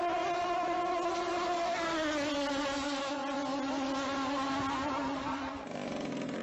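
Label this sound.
boat engine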